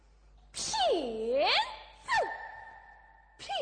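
A Yue opera performer's stylized vocal exclamation. The pitch swoops down and back up in one long cry, then comes a brief glide, a quieter held tone, and a second swoop near the end.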